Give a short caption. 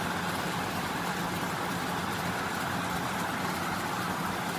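Yanmar 82 combine harvester running steadily while it cuts rice: the engine with the header and threshing machinery under load, heard from the operator's seat.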